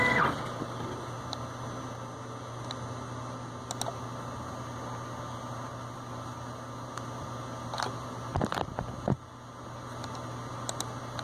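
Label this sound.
computer mouse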